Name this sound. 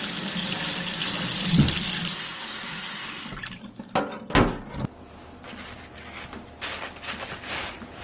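water tap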